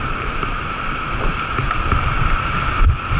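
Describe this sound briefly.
Rushing creek whitewater heard from a GoPro on a paddling kayaker, with water buffeting the camera in irregular low thumps.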